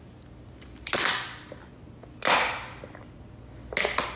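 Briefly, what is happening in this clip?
Thin plastic water bottle crackling and popping as it is gripped and squeezed while someone drinks from it.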